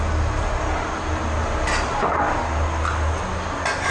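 Soft scrapes and light knocks as cut tofu is pushed across a wooden cutting board and set onto a ceramic plate: a few brief handling sounds, the clearest about halfway through and just before the end, over a low steady hum.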